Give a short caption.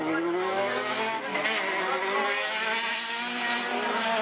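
Several dirt-track autocross race cars running together, their engines revving up and down as they brake and accelerate around the track.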